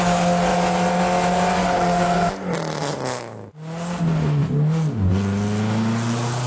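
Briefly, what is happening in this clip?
Drift car's engine revving hard, its pitch swinging up and down as the throttle is worked through the slides.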